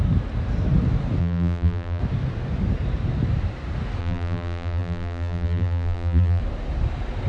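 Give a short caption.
City street ambience: traffic and passers-by talking.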